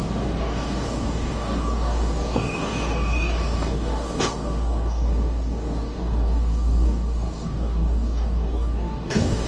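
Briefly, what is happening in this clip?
Tokyo Metro 02 series train with permanent-magnet motors braking to a stop in a station.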